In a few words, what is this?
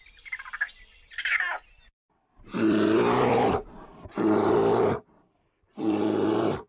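bear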